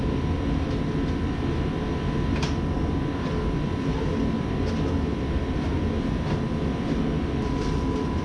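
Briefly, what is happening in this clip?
Blower fan running with a steady rumble and a faint steady whine. Now and then light crackles of plastic wrap being pulled off a bumper.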